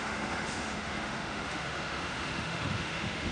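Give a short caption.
Jeep Wrangler engines running at slow off-road crawling speed.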